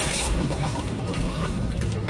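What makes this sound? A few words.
water splashing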